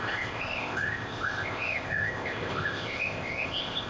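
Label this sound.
bird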